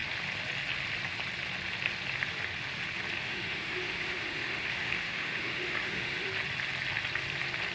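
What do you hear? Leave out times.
Pork liver slices frying in hot oil in a pan.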